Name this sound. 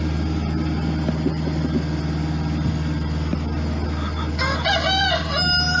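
rooster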